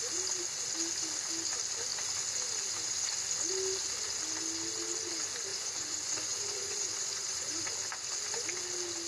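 Flour-coated horse mackerel fillets deep-frying in oil in a frying pan: a steady, high-pitched sizzle with bubbling. Short low tones come and go, and there is a single tick near the end.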